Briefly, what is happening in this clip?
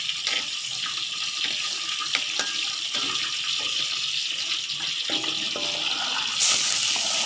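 Margarine sizzling with a steady hiss as it melts in a hot wok, with a few light scrapes of a metal spatula.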